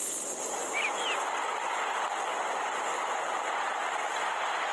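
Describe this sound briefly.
A car driving along a road.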